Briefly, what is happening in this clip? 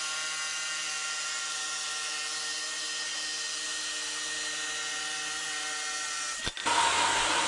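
A DeWalt jigsaw with a dust-extraction hose cutting through 3/4-inch plywood.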